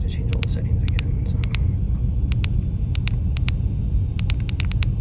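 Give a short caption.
Keypad buttons of a Baofeng UV-5R handheld radio clicked in quick runs of two to four presses, again and again, as memory channels are stepped through and deleted one by one. A steady low rumble runs underneath.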